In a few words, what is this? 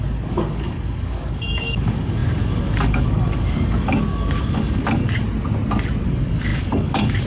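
exercise machine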